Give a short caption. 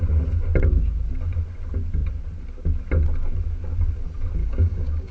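Wind buffeting the microphone aboard a small sailboat, a heavy low rumble that rises and falls, over water washing against the hull, with a few short knocks.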